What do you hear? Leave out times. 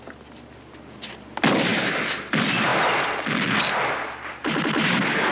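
Staged movie gunfire.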